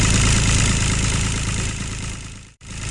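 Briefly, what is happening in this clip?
Tractor engine idling steadily.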